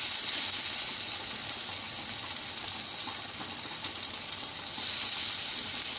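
Masala-coated fish steaks sizzling on a hot iron dosa tawa, laid on the dry pan before any oil is added. A steady hiss that swells as each piece goes down, at the start and again about five seconds in.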